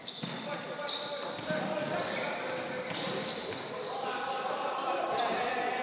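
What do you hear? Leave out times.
Live basketball game sound in an echoing sports hall: a ball bouncing on the hardwood court now and then, under indistinct voices of players and people courtside calling out.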